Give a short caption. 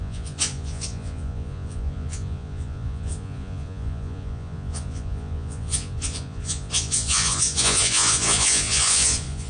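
Plastic wrapping being handled and peeled off small Stickles Gel bottles.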